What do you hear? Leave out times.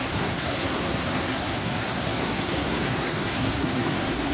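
Small waterfall pouring over boulders into a pool, a loud, steady rush of water.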